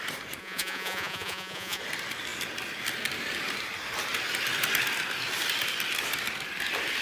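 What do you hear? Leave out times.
Model train running along its track, heard up close from on board.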